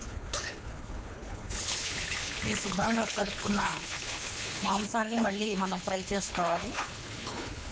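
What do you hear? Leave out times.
Food frying in hot oil in a pan.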